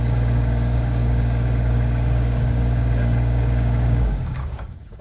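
Kubota KX41-3V mini excavator's diesel engine running steadily at idle, then shut off a little over four seconds in, dying away within about half a second.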